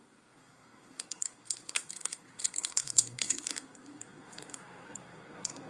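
Crinkly wrapper of a twist-wrapped candy crackling as a cat licks and bites at it, a dense run of crackles from about one to four seconds in, then a few scattered ones.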